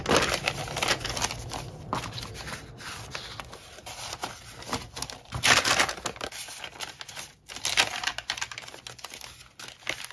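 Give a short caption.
Sheets of aged paper and newsprint rustling and crinkling as they are handled, shuffled and folded.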